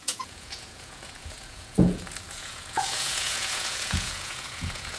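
Eggs frying in hot oil in a pan: a steady sizzle that gets louder about two and a half seconds in, with a few dull knocks.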